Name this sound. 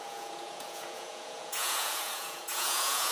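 power tool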